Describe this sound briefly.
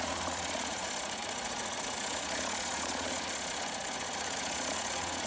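Evinrude Mate 2 outboard's small single-cylinder two-stroke engine running steadily during a test run, its lower unit churning water in a test bucket.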